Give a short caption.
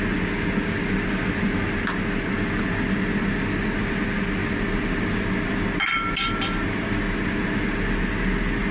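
Kitchen clatter: a few ringing clinks of a utensil against a cooking pot and ceramic dishes.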